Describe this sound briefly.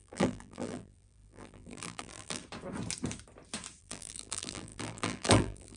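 A plastic-wrapped DWVO aftermarket headlight assembly being handled and pushed into place in the truck's front end.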